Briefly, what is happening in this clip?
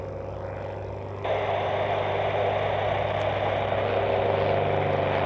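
Slingsby T67M Firefly's single piston engine and propeller droning in an aerobatic display, its pitch shifting slightly as it manoeuvres.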